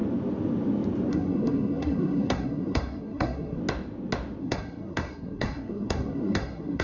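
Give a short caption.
Hand hammer striking red-hot steel on an anvil, drawing out the tip of a scribe.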